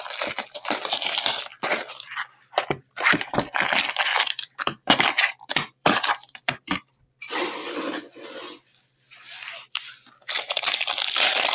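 A sealed Skybox Metal Universe hockey card box being opened and its foil packs handled, with a run of short rustling and ripping sounds. Near the end a foil card pack is torn open in the hands, the loudest crinkling tear.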